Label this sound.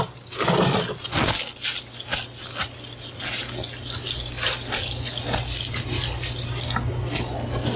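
faucet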